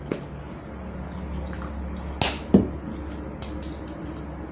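Two sharp hand claps a third of a second apart, about two and a half seconds in, after a soft click, with a few faint ticks afterwards.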